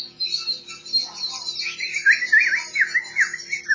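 Birds chirping: a steady run of quick twitters, joined about two seconds in by louder, quick downward-swooping chirps.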